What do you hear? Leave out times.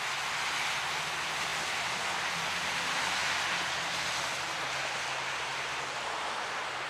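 Steady hiss of distant road traffic, tyres on a wet, snowy road.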